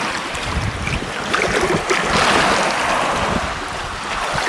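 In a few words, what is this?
waves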